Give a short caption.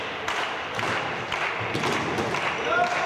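Floorball play in an echoing sports hall: a steady run of sharp clacks and knocks from plastic sticks and the hollow plastic ball.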